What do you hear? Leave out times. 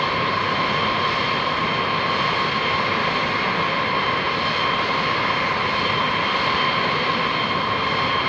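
Jet aircraft engine running steadily: an even rushing noise with a high, unchanging turbine whine.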